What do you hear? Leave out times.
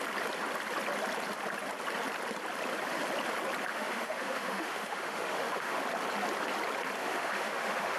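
Shallow forest stream flowing and burbling steadily over rocks, close up at water level.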